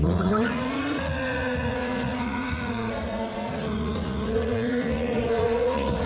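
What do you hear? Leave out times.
Stunt motorcycle engine held at high revs.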